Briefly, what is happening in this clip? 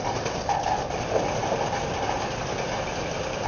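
Floating spacecraft simulators on compressed-air bearings hissing steadily, with several short puffs of their cold-gas thrusters firing as the chaser closes on and docks with the target.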